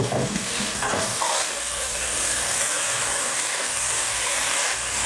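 A spoon stirs a chili mixture of beef and freshly added kidney beans in a red enamelled Dutch oven, over a steady sizzle from the pot. A few scrapes and knocks come in the first second and a half.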